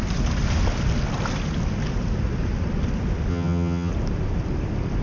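Steady wind rumble buffeting the microphone, mixed with shallow surf washing over rocks.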